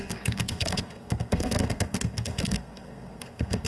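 Computer keyboard typing: a quick run of faint key clicks as a phrase is typed out, with a brief pause near the end.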